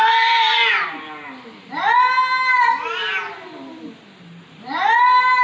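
Two cats in a face-to-face standoff, yowling at each other: three long, loud, drawn-out yowls, one at the start, one about two seconds in and one near the end, with quieter, lower moaning between them.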